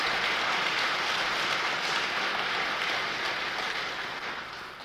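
Audience applauding, fading toward the end.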